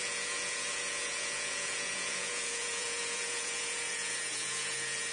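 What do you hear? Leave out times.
Electric drill spinning the circular saw blade of a homemade table saw.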